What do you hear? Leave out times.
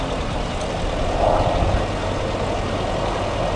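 Motor vehicle engines and traffic running steadily.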